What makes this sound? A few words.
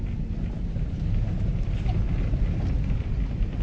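SUV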